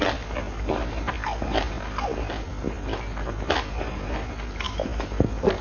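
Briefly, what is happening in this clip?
Close-miked chewing and crunching as a person eats a batter-fried chili and raw red onion slices.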